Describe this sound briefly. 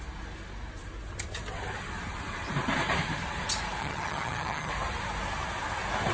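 Running noise of a moving passenger train.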